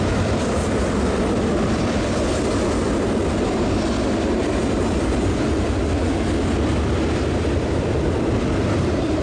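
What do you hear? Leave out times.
Freight train of container cars loaded with garbage containers rolling steadily past: a continuous rumble of steel wheels on rail with repeated clicking over the rail joints.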